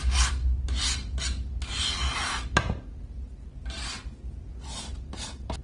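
Metal bench scraper scraping dough and flour off a countertop in a run of short strokes, with one longer scrape about one and a half seconds in and a sharp tap just after it. The strokes grow fainter in the second half.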